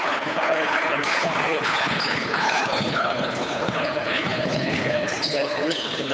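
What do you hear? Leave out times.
Sounds of a basketball game on a hardwood court in a large echoing gym: the ball bouncing as it is dribbled, with indistinct voices of players and onlookers calling out throughout.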